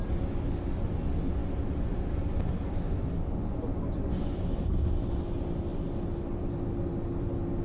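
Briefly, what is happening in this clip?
Interior sound of a Sendai Airport Railway SAT721-series electric train: a steady hum over a low rumble.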